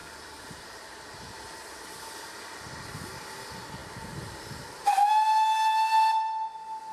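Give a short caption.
Steam locomotive whistle.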